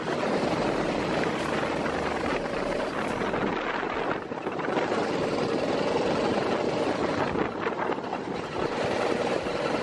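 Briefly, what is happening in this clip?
Go-kart engine running steadily at speed, a continuous buzzing drone whose note wavers a little, with wind buffeting the microphone.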